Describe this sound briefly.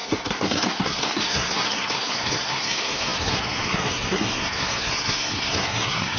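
A dog running over wooden boardwalk planks.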